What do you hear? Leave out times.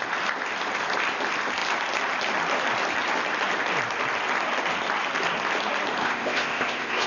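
A large audience applauding, many hands clapping together.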